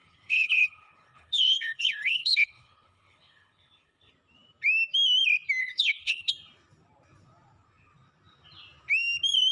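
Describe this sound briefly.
Caged oriental magpie-robin singing.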